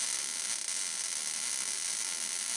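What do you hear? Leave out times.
Electric arc welding on steel.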